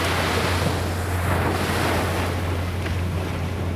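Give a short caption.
Small waves breaking and washing up a beach.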